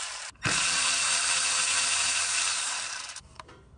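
Cordless electric ratchet running, spinning out the bolts of a rear differential cover. It runs in a steady burst, breaks off briefly about half a second in, runs again and stops about three seconds in.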